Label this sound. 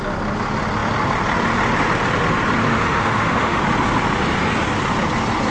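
train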